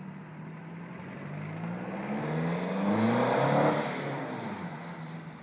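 Nissan Almera 2.2 dCi turbodiesel four-cylinder engine through a custom Magnaflow exhaust, accelerating away. The exhaust note rises in pitch and grows louder to a peak about four seconds in, then drops back as the revs fall.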